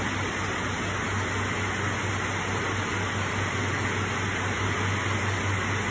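Heavy tropical-storm rain falling steadily, a continuous even hiss, with a steady low hum underneath.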